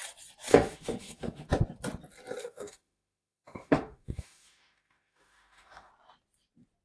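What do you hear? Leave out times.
Chef's knife sawing through a crusty toasted bread roll sandwich on a wooden cutting board: the crust crackles and crunches in several bursts of strokes, with the blade knocking on the board.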